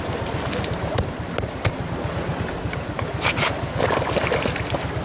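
Small petrol engine of a water pump running steadily, with water sounds. Sharp knocks stand out twice about a second in, and again a few times around three and a half to four seconds.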